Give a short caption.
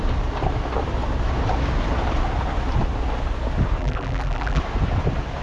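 Car rolling slowly along a dirt lane: a steady low rumble of wind buffeting the microphone mixed with tyre and engine noise, with some faint crackle from the tyres on the ground.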